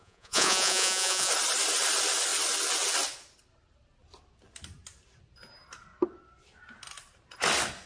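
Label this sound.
power tool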